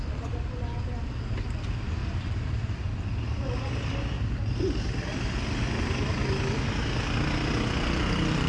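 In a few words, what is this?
motorcycle traffic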